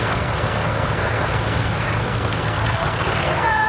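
Engines of a Scammell heavy truck and Fordson Major tractors running under load, straining against each other in a tug-of-war pull, a steady low rumble.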